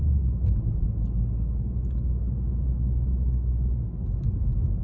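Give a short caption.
Steady low rumble of a car heard from inside its cabin.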